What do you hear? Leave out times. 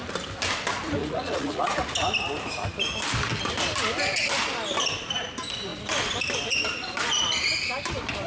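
Badminton hall din: a steady run of sharp racket-on-shuttlecock strikes and footfalls from several courts, under a background of overlapping voices, echoing in a large gym.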